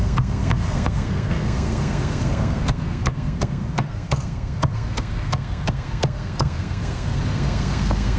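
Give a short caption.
Crispy roast pork being chopped with a knife.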